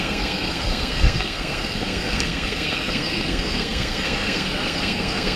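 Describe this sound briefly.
Orbea Rallon mountain bike descending a dirt trail: a steady rush of tyre and wind noise.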